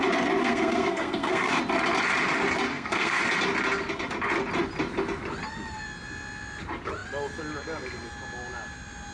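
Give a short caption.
Clanks and rattles of metal roll cages being handled on a truck's steel liftgate.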